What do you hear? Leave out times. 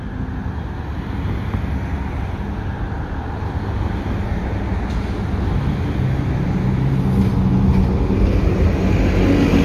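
A city transit bus passing close by.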